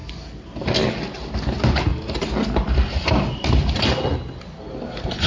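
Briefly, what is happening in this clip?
Cardboard Adidas shoebox being handled and opened: repeated knocks and taps on the box and scraping as the lid is worked loose.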